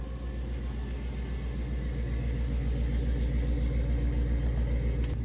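LS-swapped V8 in a classic C10-style pickup, idling steadily with a fast, even pulse.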